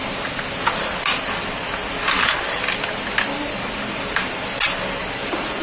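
Sharp plastic clicks and taps, about seven and unevenly spaced, from the white plastic housing of a Philips Ecolink surge protector strip being handled while it is taken apart. The loudest come about a second and a quarter in and just before five seconds.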